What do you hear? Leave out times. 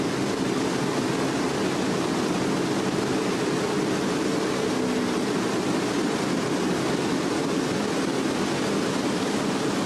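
Steady rush of water spilling from a giant wooden noria (water wheel) and churning in the river below it.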